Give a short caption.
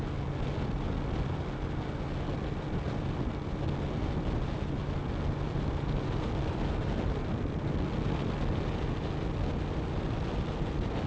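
Suzuki SV1000S 90-degree V-twin engine running at a steady highway cruise, with wind rushing over the bike and helmet-mounted camera. The engine note holds one pitch without revving or shifting.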